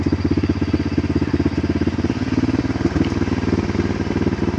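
Victory MRX 150 motorcycle's single-cylinder engine, bored out to 190 cc, running at low revs with an even beat while the bike is ridden; the beat changes slightly a little over two seconds in.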